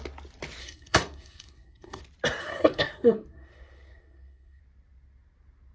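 Clear plastic compartment box of plastic safety eyes handled and set down on a table: three sharp plastic clicks and knocks, the loudest about two and a half seconds in.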